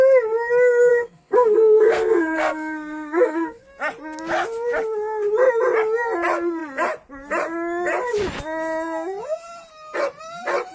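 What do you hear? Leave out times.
Kangal shepherd dog howling in a run of long, wavering calls with short breaks between them, the pitch bending up and down. A few sharp knocks come through among the calls.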